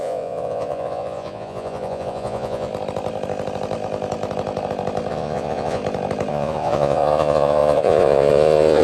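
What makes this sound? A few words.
chainsaw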